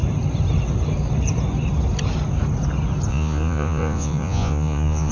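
Outdoor ambience: a steady low rumble with faint, scattered high chirping, broken by three short hissing noises about two seconds apart.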